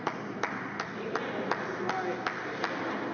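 Hand claps in a steady rhythm, about three a second, with voices murmuring underneath.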